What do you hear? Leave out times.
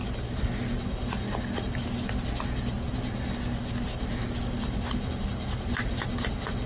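Ink dauber dabbing and rubbing along the edges of a small paper word strip.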